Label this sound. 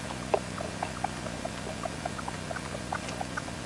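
partridge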